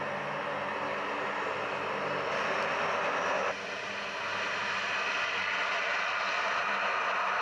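Turboprop engines of a Lockheed KC-130J tanker running at low power on the ground, a steady drone with a low propeller hum. The sound drops suddenly a little under three and a half seconds in, then slowly grows louder again.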